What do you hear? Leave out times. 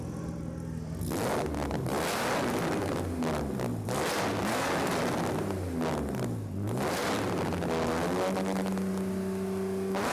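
BMW E24 635CSi's straight-six through a straight-piped Magnaflow exhaust, revved from idle several times.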